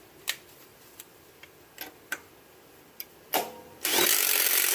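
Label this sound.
impact wrench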